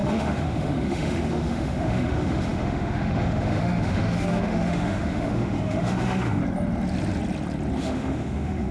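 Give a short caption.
Jet ski engines running.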